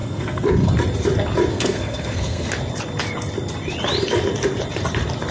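Beagle puppies eating dry kibble from plastic bowls on a tile floor: irregular clicks and crunches of chewing and bowls knocking on the tiles, with a louder knock about half a second in and a short rising squeak near the middle.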